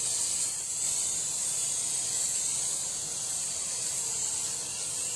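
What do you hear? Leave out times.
Aerosol can of chalkboard spray paint spraying in one long, steady hiss that wavers slightly as the can is swept back and forth.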